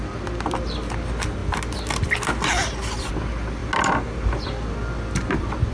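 Meat cleaver chopping through a bullfrog on a wooden board: scattered light knocks and a scraping stretch, then one loud chop about two-thirds of the way through.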